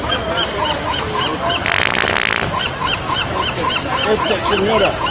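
A prank fart sound: one loud burst lasting just under a second, about one and a half seconds in. Behind it, small high chirps repeat at about four a second.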